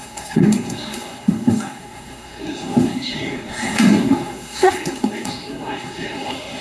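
Scattered knocks and bumps as a crawling baby handles things in a storage bin on a hardwood floor, the sharpest knock a little past halfway. Short baby vocal sounds come in between.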